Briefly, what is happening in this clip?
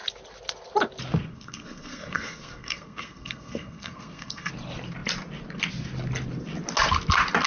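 People eating pani puri up close: the crisp fried semolina shells cracking and crunching.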